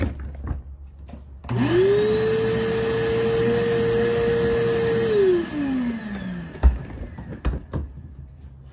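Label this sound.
vacuum cleaner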